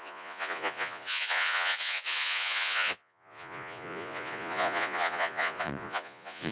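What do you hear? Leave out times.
A brush scrubbing oily motorcycle clutch plates and the clutch basket in a metal tray, a scratchy rubbing with metal parts clinking.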